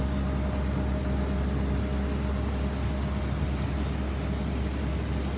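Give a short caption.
A motor running steadily with a heavy low rumble and a faint even hum over it.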